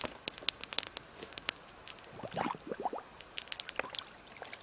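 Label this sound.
twigs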